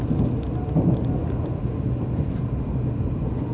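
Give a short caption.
Running noise inside an Odakyu limited express train on the move: a steady rumble of wheels on rail, with a few sharp clicks spread through it.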